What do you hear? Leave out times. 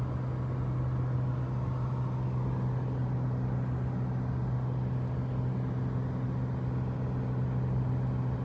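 Socata TB20's six-cylinder Lycoming IO-540 piston engine and propeller droning steadily in cruise flight, heard inside the cabin.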